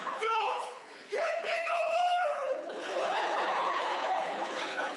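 People's voices talking, with chuckling and laughter.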